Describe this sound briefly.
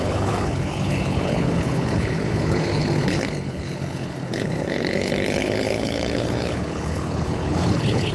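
Motorcycle engine running under way, with wind rushing over the microphone.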